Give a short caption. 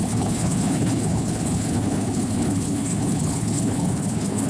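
Drag car engines idling steadily, with a deep, even engine note.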